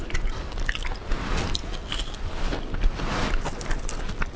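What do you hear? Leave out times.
Close-up crunchy biting and chewing of whole cooked shrimp that are still partly frozen, with many small sharp crackles.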